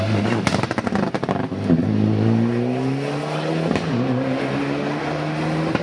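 Mitsubishi Lancer Evolution rally car's turbocharged four-cylinder engine at full throttle. A burst of crackling pops comes about a second in, then the engine revs up as the car accelerates away, its pitch rising through the gears with shifts at about four and six seconds.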